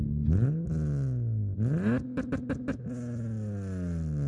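Honda Accord coupe's engine revved hard through a single exhaust with no catalytic converters or resonator, only a Vibrant muffler: two quick rising blips, then a third rev held at the top, stuttering on the rev limiter for about a second, before the revs fall back toward idle.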